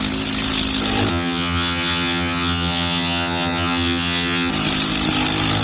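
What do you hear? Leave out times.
Cordless impact driver with a slotted 24 mm impact socket hammering a hurricane tie-down auger anchor into the ground.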